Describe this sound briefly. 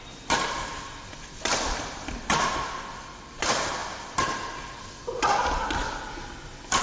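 Badminton rackets striking a shuttlecock in a fast doubles rally.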